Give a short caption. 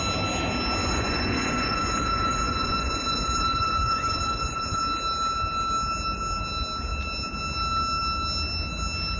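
Turbo Electric prototype vehicle's engine running at a fixed speed as the vehicle creeps along: a steady high whine that never changes pitch, over a low rumble.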